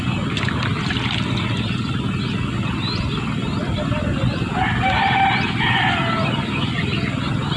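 A rooster crowing once, one long call about four and a half seconds in, over a steady low background rumble.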